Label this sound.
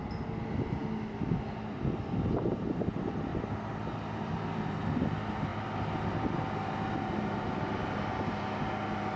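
forklift engine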